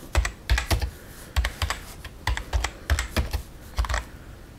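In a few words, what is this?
clicking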